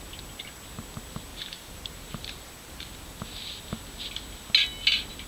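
Camp cookware being handled at a camp stove: scattered light clicks and knocks of enamel pot, mug and utensils, with a louder metallic clink twice near the end.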